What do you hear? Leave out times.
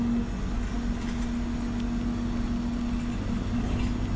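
Bus engine and drivetrain heard from inside the passenger saloon while the bus is under way.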